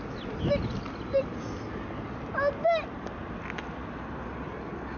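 A toddler's short, high-pitched vocal sounds: a few brief wordless exclamations, with a louder squeal about two and a half seconds in, over a steady outdoor background hiss.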